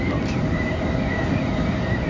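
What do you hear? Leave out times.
Electric commuter train running at speed, heard from inside the front car: a steady rumble of wheels on rail with a faint, steady high whine over it.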